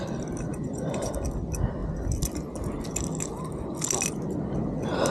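Small irregular clicks and scrapes as a hard plastic popper lure and its hooks are worked free of a caught fish's mouth by hand, with one sharper click about three and a half seconds in.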